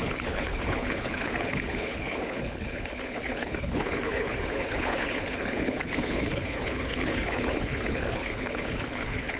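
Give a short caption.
Mountain bike riding singletrack: tyres rolling over dirt and roots, with the bike rattling and clicking over bumps and wind rumbling on the microphone.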